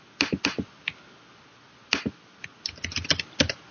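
Computer keyboard and mouse clicks: a few separate sharp clicks in the first half, then a quick run of light keystrokes near the end.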